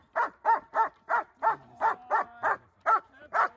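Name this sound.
dog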